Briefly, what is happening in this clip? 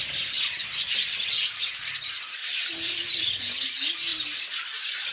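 A flock of budgerigars chattering in an aviary: a dense, continuous warble of many overlapping chirps with sharper squawks among them.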